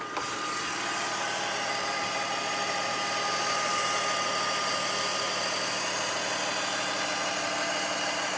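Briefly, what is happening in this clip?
A 2003 BMW X5's engine idling steadily, heard close with the bonnet open; it ticks over smoothly with no knocks.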